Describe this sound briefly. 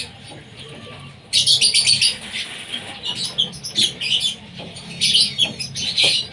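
Whistling ducks and their ducklings calling: rapid clusters of high-pitched peeps and whistles, coming again and again with short pauses between them.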